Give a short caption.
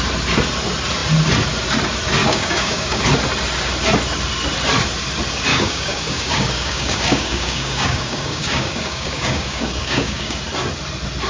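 Norfolk & Western J-class 4-8-4 steam locomotive No. 611 passing slowly at close range: steam hissing and a low rumble, with sharp wheel clicks over the rail joints. It grows steadily fainter as the engine draws away.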